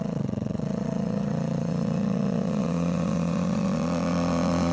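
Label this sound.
dirt bike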